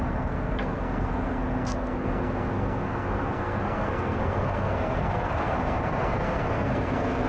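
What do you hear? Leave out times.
2006 Dodge Charger's 3.5-litre High Output V6 idling steadily.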